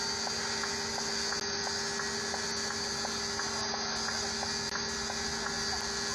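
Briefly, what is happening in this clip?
Steady mechanical drone of heavy engines idling on a ferry's enclosed vehicle deck, with several constant hums.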